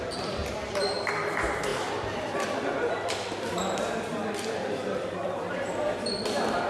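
Voices echoing in a large sports hall. Over them come scattered sharp knocks and thuds, and a few brief high squeaks.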